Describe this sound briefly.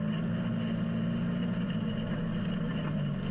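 Can-Am Maverick X3 side-by-side's turbocharged three-cylinder engine running hard as it drives across sand dunes, its pitch holding steady with small rises and dips, under a steady rush of noise from wind and driving.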